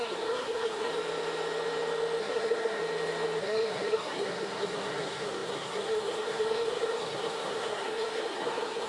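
CNC router spindle running at high speed, its bit milling a green foam block: a loud, steady whine over a hiss. The whine briefly weakens twice, around the middle.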